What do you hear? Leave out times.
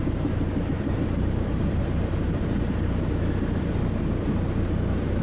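Forklift engine running steadily with a low hum, holding a rudder as it is eased up into its bearing.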